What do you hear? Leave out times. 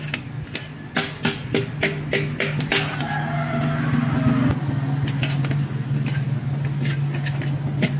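Hard plastic doll shoes and toy accessories clicking and tapping as they are handled and set down on a table, in irregular clusters of sharp clicks.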